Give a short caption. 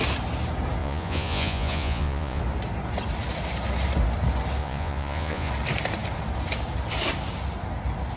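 Plastic grocery bags rustling and crinkling as they are lifted and set down in a car's cargo area, with several sharp crackles of the bags, over a steady low outdoor rumble.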